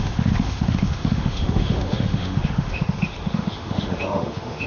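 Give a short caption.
Thoroughbred racehorse's hooves galloping on a dirt track during a workout breeze.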